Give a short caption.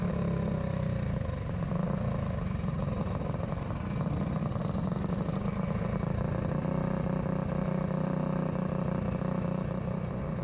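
Racing kart engine at full race speed, heard from onboard. Its pitch drops and climbs back several times as the kart goes through the turns.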